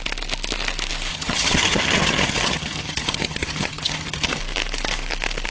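Crackling static: a dense, irregular run of clicks and pops over hiss and a steady low hum, with a louder burst of crackle about one and a half seconds in.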